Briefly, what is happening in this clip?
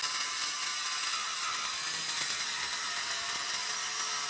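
Kobalt handheld wet tile saw with a water-fed diamond blade cutting through a stone countertop, its motor whining steadily under load.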